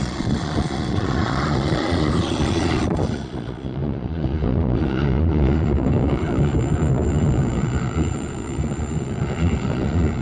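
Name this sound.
train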